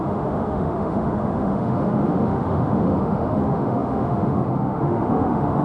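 Steady low rumble of outdoor background noise, with no bird calls.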